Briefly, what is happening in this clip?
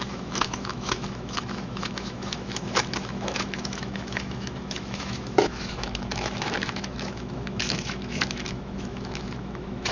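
Kitchen handling sounds: aluminium foil crinkling and the light clicks and dabs of sauce being brushed onto a foil-wrapped beef rib, over a steady low hum.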